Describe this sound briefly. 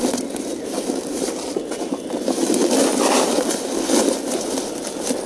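Potting mix being worked by hand and filled into a plant pot.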